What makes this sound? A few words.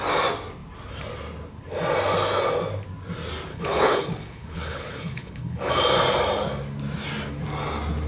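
breathing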